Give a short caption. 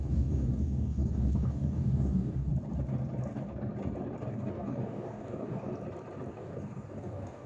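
Ryko Voyager II automatic car wash working over the car, heard from inside the cabin: a steady low rumble with water and wash brushes beating on the body and glass.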